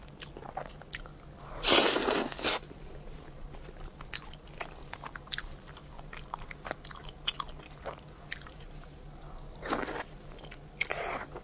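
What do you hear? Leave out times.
Close-miked biting and chewing of braised beef tendon: a dense run of short mouth clicks and smacks, with a few longer, louder sounds.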